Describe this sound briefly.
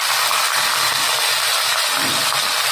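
Wet ginger-garlic paste and soaked spices sizzling in hot mustard oil with browned onions in an iron kadhai.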